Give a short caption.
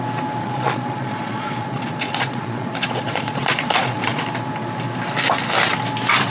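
A small book being handled.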